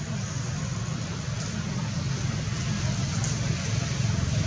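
Steady outdoor background noise: a low rumble with an even hiss over it, without a distinct event.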